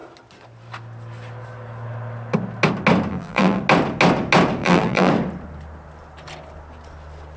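A hammer striking the wooden trim at a barn's roof edge: about ten sharp blows in quick succession, roughly three a second, the last one the loudest.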